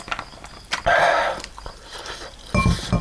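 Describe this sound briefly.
Close-miked chewing of spicy instant noodles.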